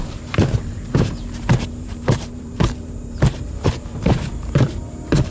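A rubber boot kicking repeatedly into loose soil at a burrow mouth: a series of dull thuds, about two a second, a little uneven in spacing.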